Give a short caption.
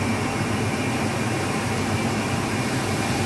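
Steady car-assembly-plant machinery noise, a hum with faint whining tones.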